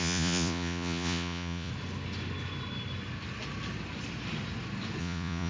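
A steady low mechanical rumble with a faint hum beneath it, unchanging throughout.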